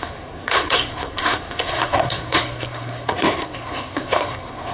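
Small cardboard advent carton being opened and handled by hand: a string of sharp clicks and crinkles from the card flaps and its paper, the loudest pair a little under a second in.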